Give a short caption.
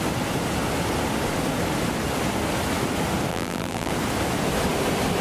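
Fast-flowing stream rushing over rocks, a steady, dense sound of water.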